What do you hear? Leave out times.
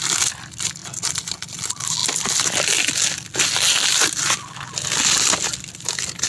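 Plastic wrapping around a new motorcycle tyre being slit with a knife and pulled off.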